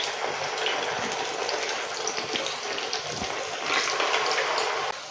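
Potato and semolina rolls sizzling as they deep-fry in hot sunflower oil, a steady hiss with fine crackles. The sizzle gets louder about three and a half seconds in, then falls away near the end.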